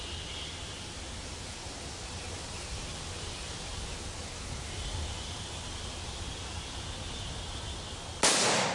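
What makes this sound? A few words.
rifle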